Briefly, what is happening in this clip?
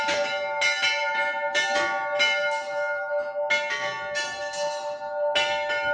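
Many hanging metal temple bells being struck in quick succession as people pass beneath them, the strikes overlapping into a continuous clanging with long ringing tones.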